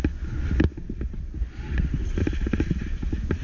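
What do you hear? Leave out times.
Wind buffeting an action camera's microphone as a skier descends, a steady low rumble, with skis hissing and scraping through snow and many scattered knocks.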